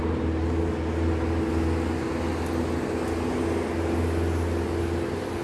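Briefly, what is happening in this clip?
Street traffic.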